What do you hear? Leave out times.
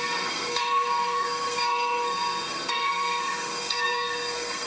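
Steam locomotive No. 30, a 2-8-2 Mikado, hissing steam.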